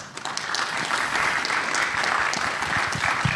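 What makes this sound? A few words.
audience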